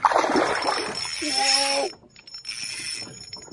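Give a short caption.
Water splashing and sloshing at a canoe in two rushes.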